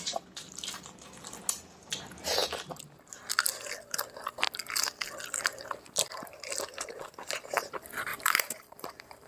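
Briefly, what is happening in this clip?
Close-miked eating: biting, crunching and chewing of food by hand, with many wet mouth clicks.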